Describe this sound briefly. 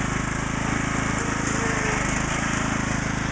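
Kohler engine of a Scotts lawn tractor running steadily.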